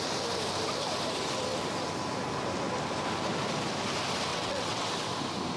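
Steady rushing of water and wind from a moving dive boat under way on choppy sea, with a faint steady hum underneath.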